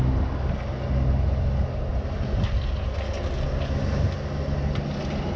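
An engine idling, a steady low drone with an even pitch throughout.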